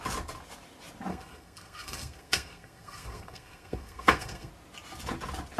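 Metal spoon clinking and scraping against a stainless steel plate of fried rice, a handful of separate short clinks with the sharpest around the middle.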